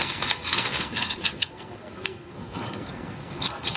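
Utility knife blade drawn along a ruler, slicing through cardboard in a run of short scratchy strokes. The strokes pause for about two seconds in the middle and start again near the end.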